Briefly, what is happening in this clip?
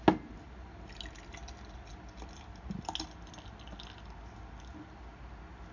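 A few sharp little taps or clicks over a faint low hum.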